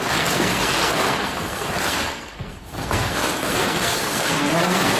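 Plastic poly tarp rustling and crinkling as it is handled and a tent pole is fed through a taped loop in it, dipping briefly a little after halfway.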